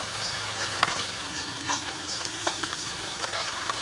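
Suzuki Jimny JB43's 1.3-litre four-cylinder petrol engine running at low revs as the 4x4 crawls down a rocky track, with a steady whine joining about a second in. Stones crack and pop under the tyres throughout.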